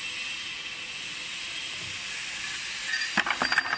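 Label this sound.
metal parts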